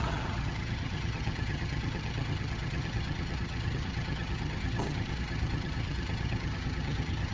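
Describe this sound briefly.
LS compact tractor's diesel engine running steadily at working revs while the front loader's pallet forks lift a heavy timber frame.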